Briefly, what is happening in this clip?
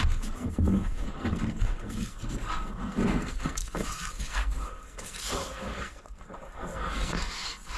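A person breathing hard and panting while clambering through a narrow rock tunnel, with repeated scrapes and knocks of hands, boots and gear against stone and loose gravel.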